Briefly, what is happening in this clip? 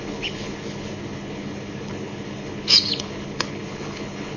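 Khaki Campbell duckling peeping from inside its egg while hatching: short high peeps scattered through.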